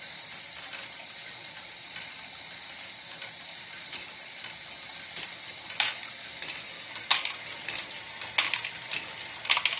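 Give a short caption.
Lego Great Ball Contraption module with strain wave gearing, driven by an aftermarket motor, running with a steady mechanical whir of plastic gears.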